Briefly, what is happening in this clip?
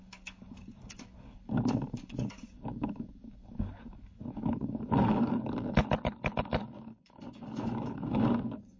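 Paintball markers firing in quick strings of sharp pops, about seven bursts with short pauses between them, over a loud rushing noise.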